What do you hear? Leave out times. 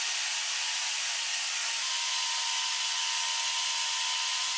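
Corded angle grinder with an abrasive disc grinding the threaded steel screw of a leg vise, running steadily in three long stretches with its pitch wavering, broken by short silences. It opens with a few hammer blows on hot steel at the anvil.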